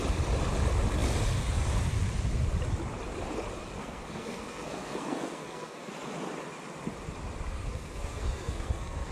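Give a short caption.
Small waves breaking and washing up a sandy shore.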